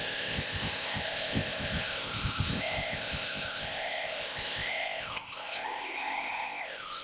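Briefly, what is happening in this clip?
Small toy quadcopter's electric motors and propellers whining in flight.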